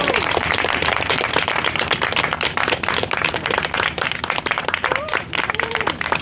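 Audience applauding, with a few short rising-and-falling cheers; the clapping thins out and gets quieter toward the end.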